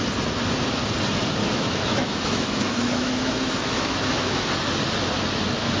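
Engine of a WWII-vintage Marine LVT amphibious tractor running steadily as the vehicle moves through the water.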